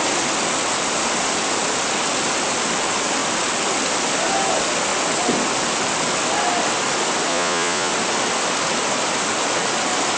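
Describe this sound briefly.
Heavy rain pouring down in a steady, loud hiss.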